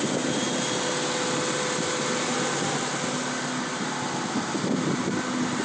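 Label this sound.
cement mixer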